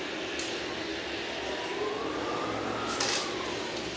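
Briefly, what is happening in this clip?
A few light clicks and taps from hand work with a needle and thread on a wooden workbench.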